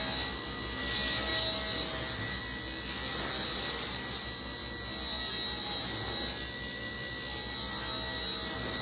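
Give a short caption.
Table saw running and ripping a thin strip of wood trim, the blade cutting steadily through the board.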